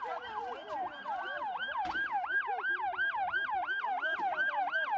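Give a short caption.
Emergency vehicle siren in a fast yelp.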